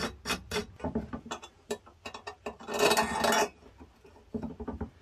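Small metal parts clinking and clicking as a steel hinge, screws and a bracket are handled and fitted by hand, with a brief scrape about three seconds in.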